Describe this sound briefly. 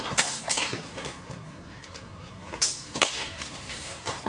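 Swords and bucklers clashing in a shamshir-and-buckler sparring bout, sharp cracks that come singly and in quick flurries.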